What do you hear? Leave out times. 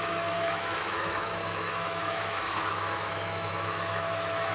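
Handheld stick blender: a few clicks and knocks as it is handled and its shaft fitted.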